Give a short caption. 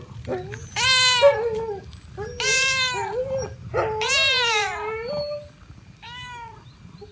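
Cat meowing over and over, a dozen or more long calls that bend in pitch, begging for food.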